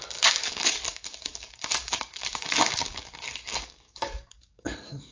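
Foil wrapper of a baseball card pack being torn open and crinkled, crackling for about four seconds before the handling dies down to a couple of brief soft sounds.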